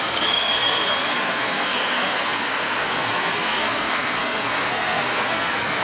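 Steady hiss of outdoor background noise, with a few faint, short, high whistle-like tones over it.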